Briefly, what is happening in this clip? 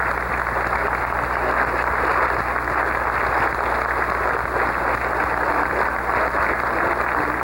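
Large audience clapping steadily without a break, over a faint low hum.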